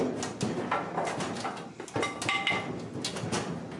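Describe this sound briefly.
An angled wooden 4x6 block knocking and scraping against the sheet steel of a VW bus floor as it is worked into place, a run of irregular knocks and thuds.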